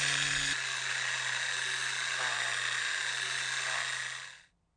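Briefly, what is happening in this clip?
Handheld electric sander running steadily while sanding the round top of a small wooden part.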